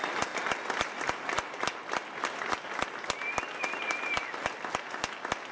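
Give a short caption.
Audience applauding, with loud single claps from close to the microphone standing out against the steady clapping of the crowd.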